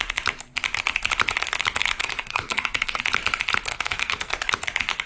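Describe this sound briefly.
Fast, continuous typing on a clicky mechanical keyboard: Kailh Box Navy and Cherry MX Blue switches in a Mr. Suit board packed with case foam, plate foam, PE foam and tape, giving a smooth, creamy click rather than a thock. The keystrokes run together densely, broken by a few short pauses.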